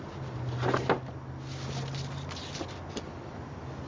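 Large paper sheets rustling and crinkling as they are lifted and handled on a wooden bench, with a few sharp knocks about a second in and light clicks later. A steady low engine hum runs underneath.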